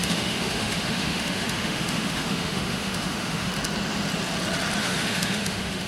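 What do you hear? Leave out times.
N scale model freight train running along the layout's track.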